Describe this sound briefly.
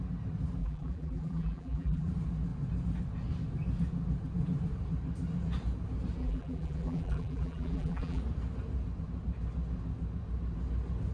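Steady rumble and hum inside a Bombardier Comet IIM passenger coach running at speed, with wheels rolling on the rails and a few light clicks.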